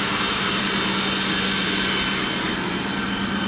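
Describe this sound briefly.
Roborock robot vacuum cleaner running: a steady whir with a constant low hum.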